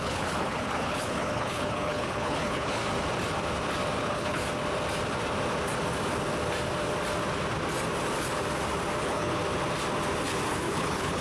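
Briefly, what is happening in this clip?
EP1M electric locomotive hauling an express passenger train out of the station at low speed, passing close by. Its running gear and electrical equipment give a steady loud drone with a thin steady hum, and the wheels run on the rails.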